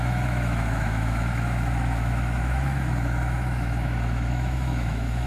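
Diesel engine of a Kubota crawler combine harvester converted into a rotary tiller, running steadily as the machine tills a flooded paddy.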